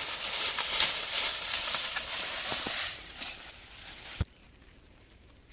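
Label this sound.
dry grass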